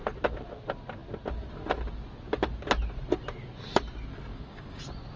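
Plastic clicks and taps of a black solar post-cap top being handled and pressed down onto its base: many quick irregular clicks, the sharpest about two and a half and three and a half seconds in.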